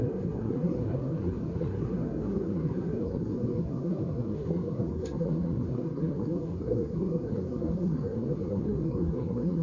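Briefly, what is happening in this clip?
Steady in-flight cabin drone of an Airbus A320-214, a low rumble of its CFM56 engines and the air rushing past, with a steady hum underneath.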